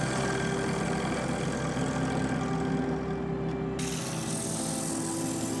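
A small benchtop wood lathe running steadily while a hand-held gouge cuts into a spinning oak blank. A little over three and a half seconds in, the sound changes to a brighter hiss as sandpaper is held against the spinning wood.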